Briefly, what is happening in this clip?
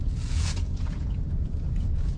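Steady low road and engine rumble inside the cabin of a moving car.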